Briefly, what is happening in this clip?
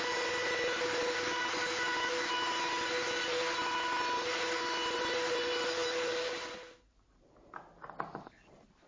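Table saw running at a steady pitch as a chipboard panel is fed past the blade, with dust extraction.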